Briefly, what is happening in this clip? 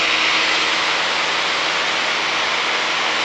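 Steady cockpit drone of a Piper Warrior light airplane in flight, its four-cylinder piston engine and propeller running under an even hiss of airflow.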